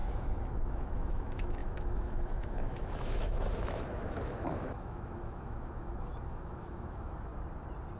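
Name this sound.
wind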